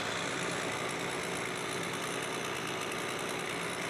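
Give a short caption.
An engine running steadily at an even speed, with a constant drone and no change in pitch.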